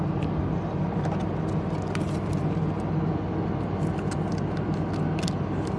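Light, scattered clicks and ticks of plastic card sleeves and trading cards being handled, as a card is slid into a sleeve, over a steady low background hum.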